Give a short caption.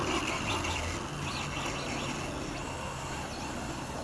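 LRP S10 BX brushless electric RC buggy driving away across grass.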